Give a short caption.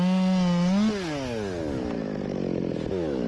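Two-stroke top-handle chainsaw cutting through black cottonwood at full throttle.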